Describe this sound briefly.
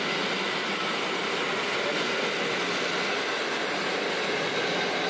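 Passenger train hauled by an EP09 electric locomotive running past at speed.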